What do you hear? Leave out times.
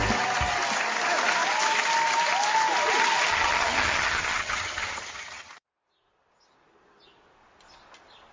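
Loud applause with a few brief rising-and-falling whistle-like tones.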